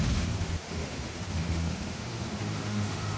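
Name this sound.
rain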